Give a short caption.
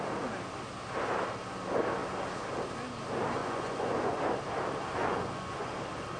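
Lava fountains of the Fimmvörðuháls fissure eruption.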